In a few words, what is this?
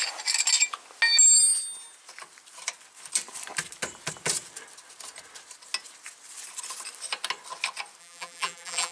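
wrench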